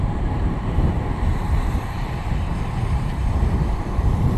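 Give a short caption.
Wind buffeting the microphone of a helmet-mounted camera on a road bike at riding speed.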